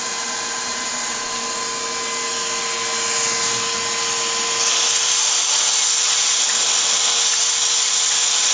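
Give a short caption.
Lego model steam engine running, its flywheel, crank and valve gear turning: a steady whirring hiss.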